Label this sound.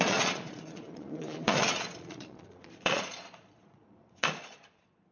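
bat hitting TV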